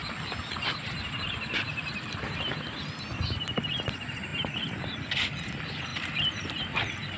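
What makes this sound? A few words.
animal calls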